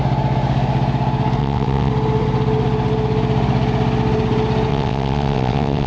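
Caterpillar C15 inline-six diesel of a 2009 Kenworth T660 idling steadily, with a fast, even firing pulse.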